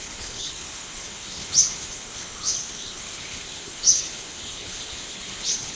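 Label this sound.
insects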